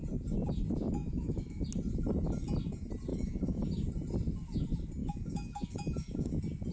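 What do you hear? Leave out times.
Bells worn by a large flock of goats and sheep, jingling and clanking busily as the animals move.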